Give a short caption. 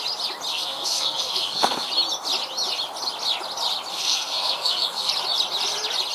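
A flock of small songbirds chattering without pause, a dense mass of rapid, high chirps overlapping one another.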